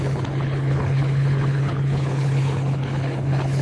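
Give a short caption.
Motorboat engine running steadily under way, a constant low drone, with wind buffeting the microphone.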